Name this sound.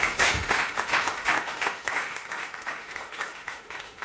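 applause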